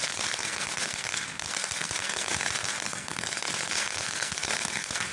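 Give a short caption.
Winda Fireworks 'Dancing with Ghosts' fountain firework crackling.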